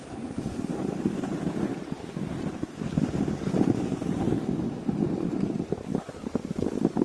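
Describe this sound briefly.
Wind buffeting the microphone of a camera carried by a moving skier, swelling and fading in uneven gusts, with skis hissing and scraping over snow underneath.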